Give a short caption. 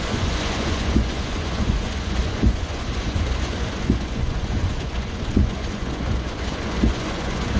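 Heavy rain falling on a car's roof and windscreen, heard from inside the cabin.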